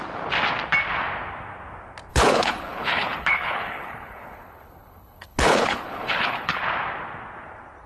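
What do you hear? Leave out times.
An AR-15 special purpose rifle in 5.56 firing slow, aimed single shots from the bench.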